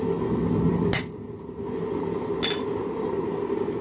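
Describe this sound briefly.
Ball-peen hammer striking a chisel held against a hot steel leaf in a vise, cutting vein texture.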